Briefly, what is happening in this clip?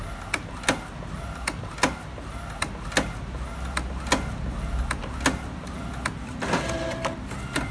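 Printer printing a photo poster.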